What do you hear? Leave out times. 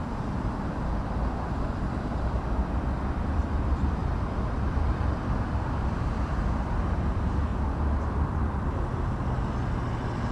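Steady low vehicle engine rumble.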